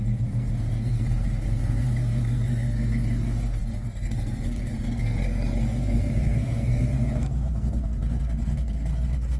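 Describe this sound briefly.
Classic car engines running, a steady low rumble of idling and pulling away.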